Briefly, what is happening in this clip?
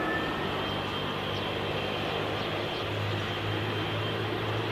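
Airliner engine noise.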